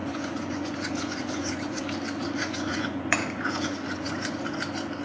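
Metal spoon stirring a cornflour-and-water slurry in a ceramic bowl, scraping and clinking against the bowl in quick repeated strokes, with one sharper clink about three and a half seconds in, over a steady low hum.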